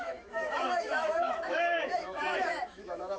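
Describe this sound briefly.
Several people's voices talking over one another.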